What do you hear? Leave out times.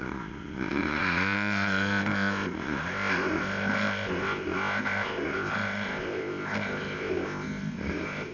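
Motocross bike engine ridden hard, heard from on the bike, its revs rising and falling over and over in quick sweeps as the throttle is worked.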